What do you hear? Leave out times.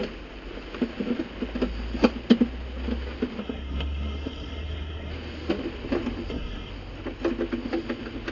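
Handling noise from working a small metal fitting on a Propex HeatSource heater.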